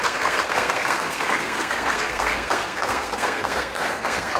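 An audience applauding, a dense, steady clapping of many hands at an even level.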